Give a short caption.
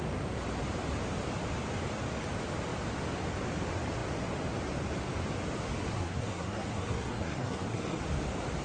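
Class 6 whitewater rapids of the Niagara River rushing steadily: a loud, even wash of churning water.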